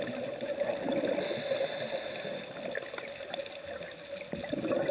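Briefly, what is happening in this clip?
Scuba diver's regulator breathing underwater.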